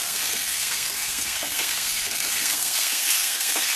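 Mixed vegetables and shallots stir-frying in oil in a stainless steel kadai: a steady sizzle, with a spatula scraping the pan now and then.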